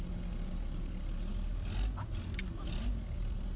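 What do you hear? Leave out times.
Tractor engine running and working under load, heard from inside the cab, its pitch rising and falling several times, with a few short clicks and knocks.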